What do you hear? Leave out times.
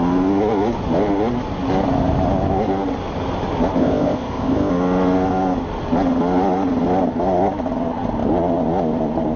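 Husaberg off-road motorcycle engine at race pace, revving up through the gears. Its pitch climbs and drops again at each shift several times, with rough wind and trail noise between the pulls.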